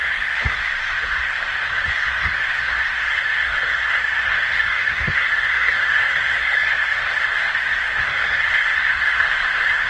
Simpson Park Lake, Valley Park, Missouri, USA - Fishing Boat Electric Motor
Underwater hydrophone recording of fishing boat starting its electric motor and passing.